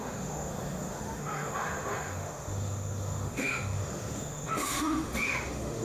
San Jacinto de Buena Fe, Ecuador - Talking with friends: At night on the roof.
Having some beers with friends, you can hear the night ambiance and mood of the typical ecuadorian coast town.
1 March